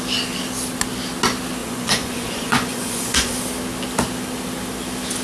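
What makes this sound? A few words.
hand slap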